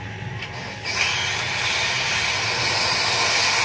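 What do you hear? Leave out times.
Gas welding torch hissing steadily as it welds a motorcycle muffler casing.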